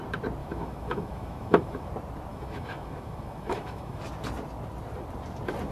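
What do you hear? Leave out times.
Light scattered clicks and taps of hand work on a scooter's plastic body panels and screws.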